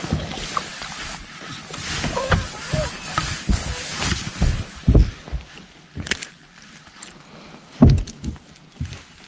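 A hooked bass splashing at the surface as it is brought to the boat, then a few heavy bumps as it is lifted aboard and handled, the loudest near the end.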